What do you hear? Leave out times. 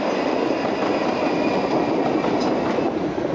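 A locomotive-hauled train of BR Mk3 coaches running past over pointwork, wheels clattering over the joints and crossings, with a Class 47 diesel locomotive at the rear.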